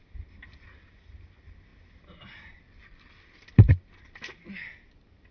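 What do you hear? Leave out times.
A caver crawling through a tight rock passage, with clothing and gloves scuffing and scraping on the rock.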